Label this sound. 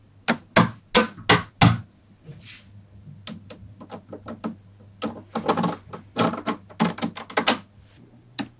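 magnetic balls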